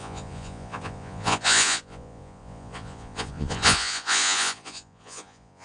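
Cordless drill-driver spinning in two short bursts, about a second and a half and about four seconds in, with clicks and rattles of the tool and parts between.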